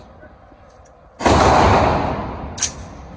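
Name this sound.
gunshot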